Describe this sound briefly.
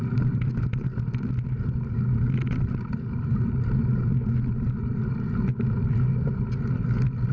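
Steady low hum and rumble of movement along a bumpy dirt trail, with scattered sharp knocks and rattles.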